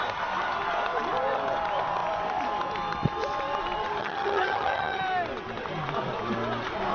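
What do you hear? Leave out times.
Football game crowd in the stands, many voices shouting and cheering over one another.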